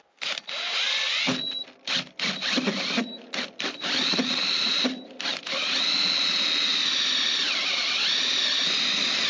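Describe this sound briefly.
DeWalt cordless drill turning a 4.5-inch hole saw on a pilot bit, cutting through the 1/4-inch plastic wall of a water tank.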